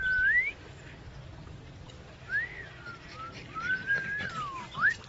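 A dog whining: thin, high whines that slide up and down in pitch, one long whine at the start and a run of shorter ones from about halfway through.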